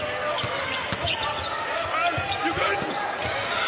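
Basketball arena game sound: a low murmur of crowd and bench voices with scattered thuds of a ball bouncing on the hardwood court and a few short sneaker squeaks.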